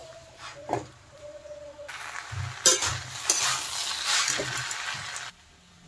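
A steel spatula stirring and scraping the cooked water spinach and vegetables in a metal pan and lifting them out, with sharp knocks against the metal and a sizzling hiss. The sound stops suddenly about five and a half seconds in.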